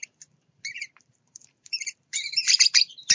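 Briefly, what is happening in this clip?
Parrotlet chicks giving rapid, high-pitched begging chirps in fast runs, broken by short pauses, as the hen bends over them to feed them.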